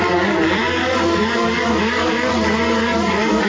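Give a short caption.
Suzuki GSX-R1000 K5 inline-four engine.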